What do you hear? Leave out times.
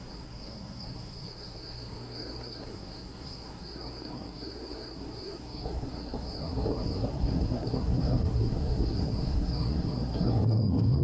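Insects chirring in a steady, fast-pulsing high-pitched drone.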